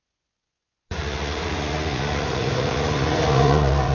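After about a second of silence, a city bus's engine starts in abruptly, a low steady hum that grows slowly louder as the bus passes close by.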